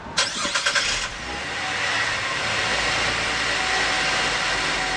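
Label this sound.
car exhaust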